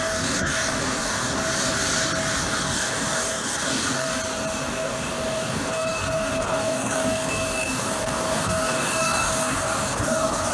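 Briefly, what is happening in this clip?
Bombardier CRJ regional jet's rear-mounted turbofan engines running at taxi power: a steady whine over a continuous rush.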